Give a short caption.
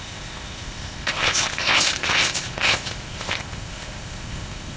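A stick raking and scraping through charcoal and gravel, with crunching and rattling of small stones in several short bouts separated by quieter stretches.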